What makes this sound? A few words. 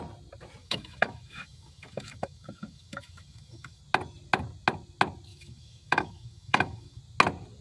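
mallet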